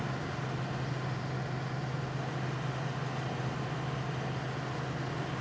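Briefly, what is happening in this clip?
Steady engine hum and road noise from a vehicle cruising at an even speed, heard from on board.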